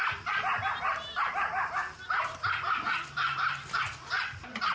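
A dog barking rapidly and without a break, several sharp barks a second.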